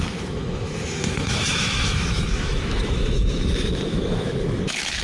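A camping gas canister stove running under a pot of cooking pasta. About four and a half seconds in, a plastic food pouch crinkles loudly for about a second.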